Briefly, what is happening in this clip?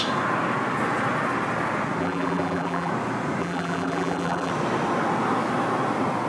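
Steady background noise of road traffic, swelling slightly now and then.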